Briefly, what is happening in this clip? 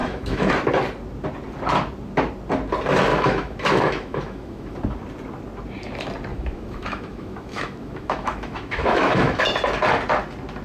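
Small objects being handled and rummaged through: irregular knocks and clatters in several bunches.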